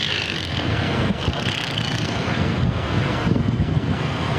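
Thunderstorm wind gusting against the phone's microphone: a loud, continuous buffeting rumble with a hiss above it.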